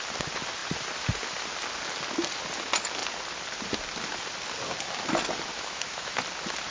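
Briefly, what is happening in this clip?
Heavy rain falling steadily, with sharp drop impacts scattered through it.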